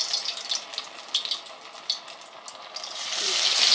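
Potato pinwheel samosas sizzling and crackling in hot ghee in a pan. The sizzle eases off for a moment, then swells again near the end.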